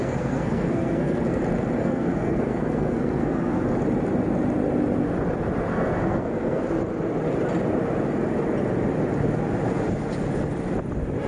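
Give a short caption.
Motorcycle engine running while riding in traffic, with steady wind rush on the microphone and other vehicles passing.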